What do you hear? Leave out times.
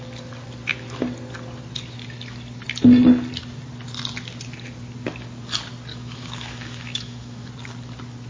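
Close-up mouth sounds of someone eating crispy spicy fried chicken: crunchy bites and chewing.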